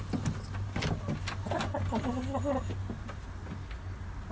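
Hens clucking and murmuring in short wavering calls as they crowd into a wooden coop, with a few sharp knocks near the start and a steady low hum underneath.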